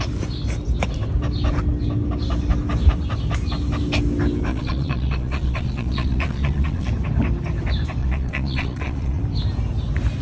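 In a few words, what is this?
dog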